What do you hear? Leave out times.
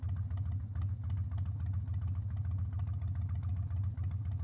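Harley-Davidson Dyna Super Glide's air-cooled V-twin idling steadily: a loud, low-pitched run of rapid, even firing pulses that holds the same speed throughout.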